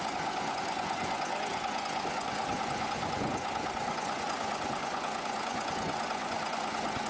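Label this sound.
tractor engine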